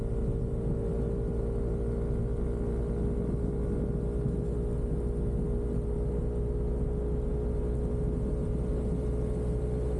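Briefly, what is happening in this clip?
Yamaha Aerox 155 scooter's single-cylinder four-stroke engine running at a steady cruise, with a low rumble underneath.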